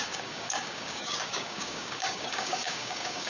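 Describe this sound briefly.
Irregular light metallic clicks and taps as engine-mount bolts are fed through the steel frame and started by hand into an ATV engine's mounts.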